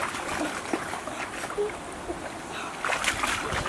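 Hands splashing and sloshing in a shallow muddy pool: a run of small irregular splashes, busier about three seconds in.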